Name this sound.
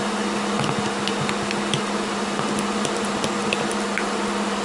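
slime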